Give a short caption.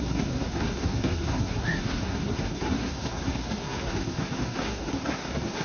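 Vintage steam traction engine running as it tows loaded wooden wagons, a steady hiss of steam over the noise of the working engine, easing off slightly as it moves past.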